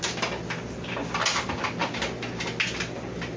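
Irregular crinkling and crackling as plastic-gloved hands break a ready-made pie crust out of its thin foil pie tin, with the tin flexing and the crust snapping into pieces.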